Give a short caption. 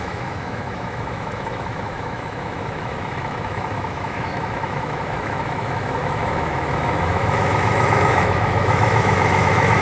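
Semi-truck's diesel engine pulling a loaded flatbed trailer, growing steadily louder as the truck approaches and drives past at low speed.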